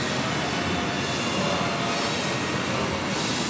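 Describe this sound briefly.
Steady, dense room noise inside a restaurant, with faint clatter and scattered short squeaky tones over it.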